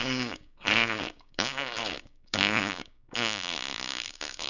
Sound effects > Human sounds and actions
wet fart sounds
Made this with my mouth :D